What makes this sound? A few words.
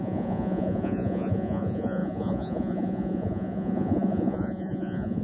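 forge burner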